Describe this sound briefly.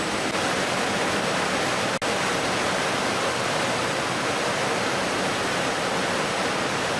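Steady, loud noise of fish-processing machinery and running water on a factory ship's processing deck.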